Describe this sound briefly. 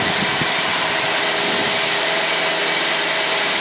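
Engine and propeller noise of a 1978 Cessna 172N Skyhawk in cruise, its four-cylinder Lycoming running at a steady power, heard through the headset intercom line as a constant drone with hiss.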